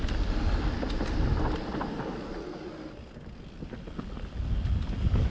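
Wind rumbling on the microphone while moving along a dirt trail, with scattered small crunches and clicks. The rumble eases for a couple of seconds about halfway through, then returns.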